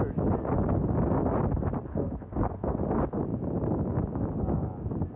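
Wind buffeting a phone microphone in loud, irregular gusts over the steady roar of Gullfoss waterfall.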